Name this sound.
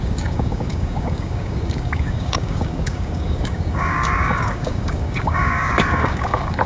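fish splash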